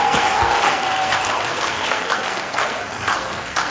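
Congregation applauding, the clapping slowly dying away.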